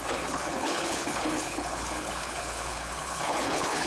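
Hydraulic excavator's diesel engine running steadily as its arm works against a concrete building's walls, with a noisy clatter over the low engine hum.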